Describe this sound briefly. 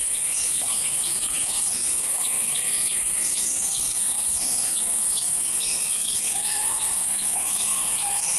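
Forest ambience.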